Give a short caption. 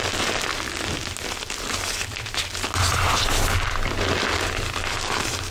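MagKing gym chalk blocks topped with cornstarch being squeezed and crushed by gloved hands.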